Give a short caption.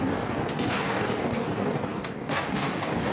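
Fireworks display: aerial shells bursting in rapid, overlapping succession, a dense unbroken barrage of bangs.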